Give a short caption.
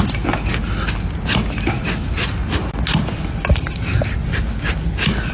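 Long-handled hoof paring blade shearing through a donkey's hoof horn on a wooden stool.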